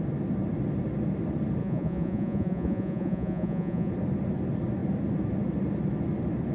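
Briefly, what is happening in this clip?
Steady low-pitched rumble of a Boeing 767's engines and rushing air, heard inside the passenger cabin as the airliner descends on approach to land.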